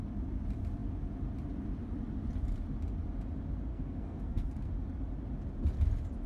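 Road and engine noise inside a moving Sprinter passenger van's cabin: a steady low rumble, with a few heavier low thumps near the end.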